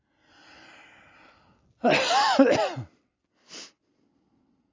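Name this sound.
sneeze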